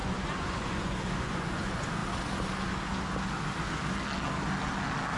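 Steady road traffic noise from a busy highway, a continuous low rumble and engine hum with no single event standing out.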